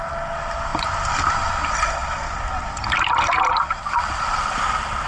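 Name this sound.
boat engine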